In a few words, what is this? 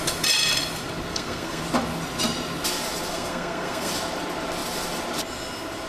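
factory machinery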